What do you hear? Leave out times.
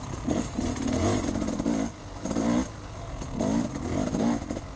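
Off-road enduro motorcycle engine revving up and down as it is ridden, its pitch rising and falling again and again, with frequent short knocks and a constant rushing noise over it.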